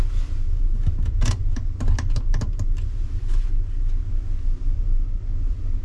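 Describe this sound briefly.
Steady low rumble of the ferry's engines under way, heard from inside a passenger berth.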